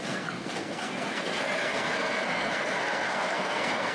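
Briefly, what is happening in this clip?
Loaded container wagons of a long intermodal freight train rolling past close by, their wheels clattering over the rail joints.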